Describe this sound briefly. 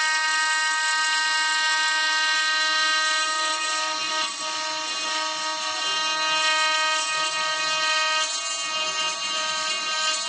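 Motors driven by a CNC motion controller running steadily: a whine of several steady tones over a hiss.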